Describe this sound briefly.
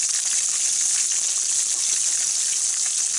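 Chicken karaage deep-frying in hot oil: a loud, steady sizzle.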